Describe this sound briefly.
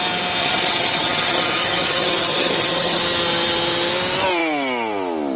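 Ported Solo 681 two-stroke chainsaw with a 32-inch bar and square-ground skip chain. It is blipped a few times.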